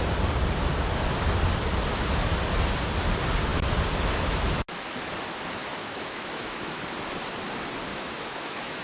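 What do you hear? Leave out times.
Steady rush of waterfall water.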